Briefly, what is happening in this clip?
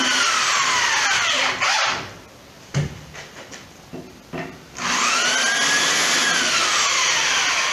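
Corded electric drill working into a white melamine cabinet.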